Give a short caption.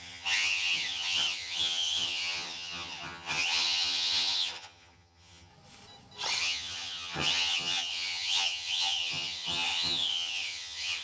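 Electric drive motor and gears of a radio-controlled bus chassis whining. The pitch rises and falls repeatedly as the chassis speeds up and slows down.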